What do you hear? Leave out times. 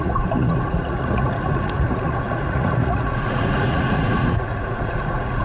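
Scuba divers breathing through their regulators, heard underwater: a short hiss on an inhale every so often and low bursts of exhaled bubbles, over a steady underwater hum.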